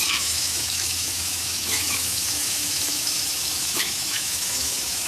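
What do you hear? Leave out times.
Oil sizzling steadily around chicken deep-frying in a pan, with a couple of sharp knocks from a stone pestle on a stone mortar as fried chicken is smashed into chilli sambal.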